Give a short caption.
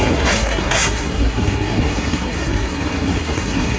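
Freight train cars (tank cars and covered hoppers) rolling past: a steady low rumble of wheels on rail, with brief high wheel squeals several times.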